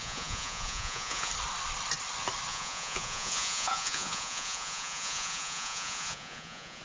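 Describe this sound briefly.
Food sizzling as it fries in hot oil in a pan, with a few sharp clicks of a spoon against the pan.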